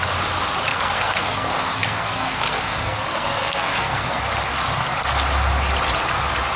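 Open-air ambience by a wide river: a steady wash of water-like noise over an uneven low rumble that swells about five seconds in.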